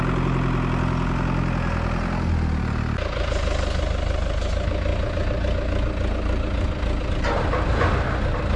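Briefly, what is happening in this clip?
Front-loader tractor engine running steadily, its pitch shifting a few times.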